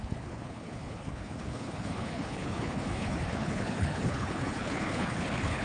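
Sea surf washing with wind buffeting the microphone; the surf noise swells gradually toward the second half.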